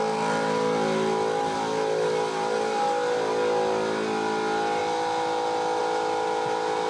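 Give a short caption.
A motor running steadily, a drone of several steady tones.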